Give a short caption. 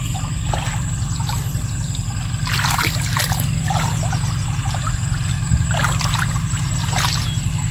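Shallow muddy water sloshing and splashing as a person wades and gropes with her hands through mud under the water, with scattered small splashes.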